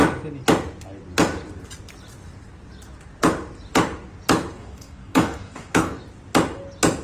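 Meat cleaver chopping raw chicken on a thick wooden chopping block: about ten sharp chops, three, then a pause of about two seconds, then seven more at a steady pace of about two a second.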